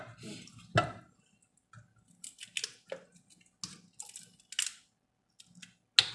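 Raw shrimp being peeled by hand: small crackling, clicking noises as the shells are pulled off, with a few louder knocks, the loudest near the start, about half a second in and near the end.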